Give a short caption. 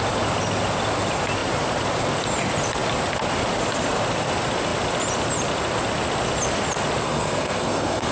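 Outdoor summer ambience dominated by a steady high-pitched insect trill.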